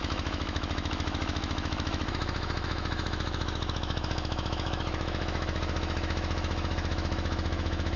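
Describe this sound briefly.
Engine driving a sugar cane crusher, running steadily with a fast, even beat.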